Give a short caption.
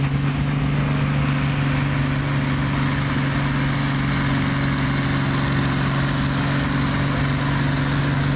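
Diesel farm tractor engine held at full throttle under heavy load, pulling a weight-transfer sled at a steady pitch.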